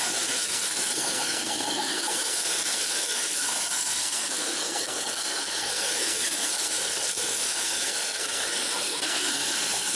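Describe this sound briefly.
A few sharp knocks as a log section is handled on a wooden workbench.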